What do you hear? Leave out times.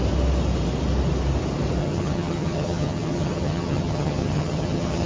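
Extrusion laminating machine running: a steady, even machine noise from its motors and turning rollers, with a constant mid-pitched whine over a low hum.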